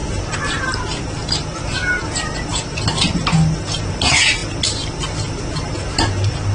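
Metal fork faintly scraping and tapping against a non-stick frying pan while mashing soft cooked peppers and tomatoes, with a sharper clink about four seconds in.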